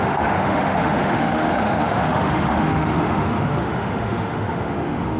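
Street traffic noise, a steady rush of passing motor vehicles that swells a little and then eases off.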